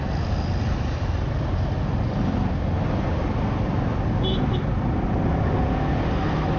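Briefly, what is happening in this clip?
Yamaha R15M motorcycle riding at a steady speed: the single-cylinder engine drones under a constant rush of wind and road noise.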